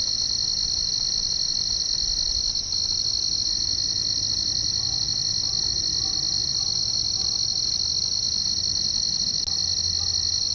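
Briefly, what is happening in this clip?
Loud, steady, high-pitched chorus of night insects such as crickets.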